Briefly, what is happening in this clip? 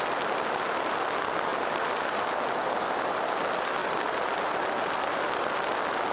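Steady rush of airflow and pusher propeller heard from the onboard camera of an FPV Raptor electric model plane in level flight, with a thin high whine from its brushless motor that wavers slightly in pitch.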